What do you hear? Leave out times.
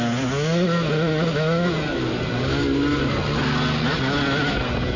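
Off-road motorcycle engine revving up and down as the bike is ridden, heard from on board the bike. Its pitch rises and falls repeatedly with the throttle and gear changes.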